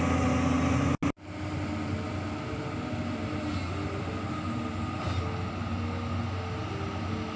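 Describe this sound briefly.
JCB NXT crawler excavator's diesel engine running steadily under load while digging and levelling soil.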